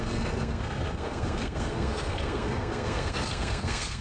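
1993 Orion V transit bus under way, heard from inside: its Detroit Diesel 6V92 two-stroke V6 diesel runs steadily under the clatter of body rattles and road noise.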